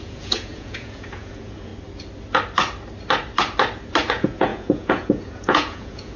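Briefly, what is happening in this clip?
Repeated sharp knocks of a kitchen utensil striking a hard surface.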